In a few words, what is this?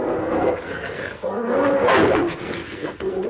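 dog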